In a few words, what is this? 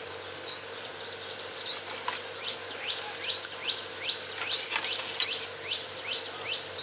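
insects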